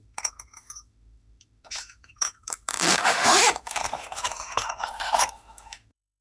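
Close-up crinkling, clicking and rustling of small plastic items and packaging being handled, loudest as a dense crunchy rustle about three seconds in; the sound cuts off suddenly near the end.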